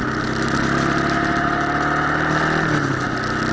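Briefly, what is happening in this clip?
Ducati Monster 696's air-cooled V-twin engine pulling away and accelerating, its pitch climbing and dropping again at each gear change, several times over.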